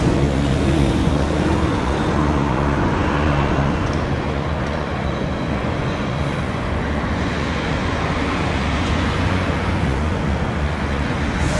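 Steady low rumbling outdoor background noise with no distinct events; a brighter hiss comes up near the end.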